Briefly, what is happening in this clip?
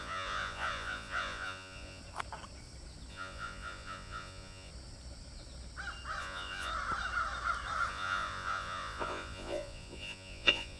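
Crows cawing in repeated bouts.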